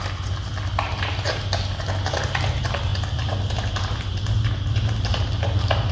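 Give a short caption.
Himalayan marmot chewing jackfruit: quick, irregular clicking and smacking of its mouth and teeth, over a steady low hum.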